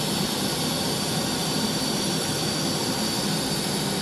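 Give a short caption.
Steady, even rushing noise from the kitchen stove under a pot of sinigang.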